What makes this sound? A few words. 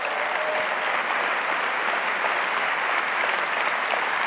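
audience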